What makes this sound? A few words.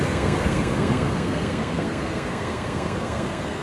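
ocean waves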